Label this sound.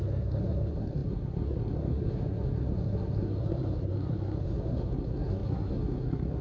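motorcycle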